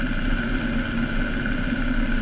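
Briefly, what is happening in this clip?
MB trac 1000 tractor's diesel engine running steadily under load, powering the JF 9500 manure spreader it tows through the PTO while the spreader throws out manure.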